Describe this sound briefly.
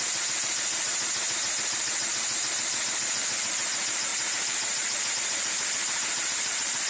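Vertical sawmill running and cutting through a log as powered spiked rollers feed it past the saw.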